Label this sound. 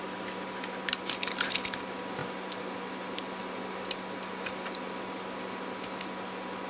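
test clip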